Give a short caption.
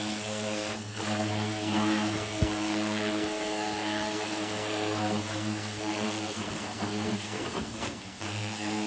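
Pressure washer running with a steady droning hum under the hiss of its high-pressure jet, which swells and eases as the jet strips paint, softened by an alkaline stripping bath, off a car's bare metal body panels.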